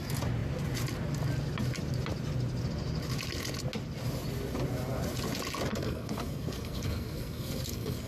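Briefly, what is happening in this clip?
Vegetables tipped into a large steaming pot of boiling broth.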